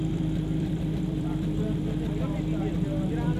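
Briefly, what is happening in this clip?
A steady engine drone, holding one pitch throughout.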